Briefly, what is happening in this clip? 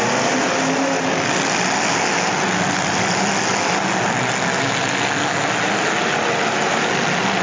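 Engines of several demolition derby cars running and revving up and down at once, loud and continuous.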